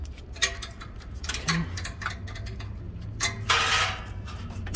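Irregular metallic clicks of a hand wrench working a 12 mm bolt loose from a truck's PM sensor mount, with a short rasping scrape about four seconds in.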